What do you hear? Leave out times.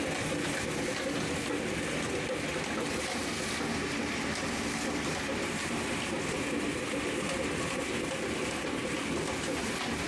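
Industrial microwave dryer line for mealworm larvae running steadily: a constant machine hum with a dense rattling clatter.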